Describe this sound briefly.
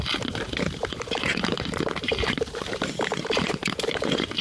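Nordic tour skates scraping and gliding over thin, clear black lake ice, with a dense crackling of small clicks and cracks throughout.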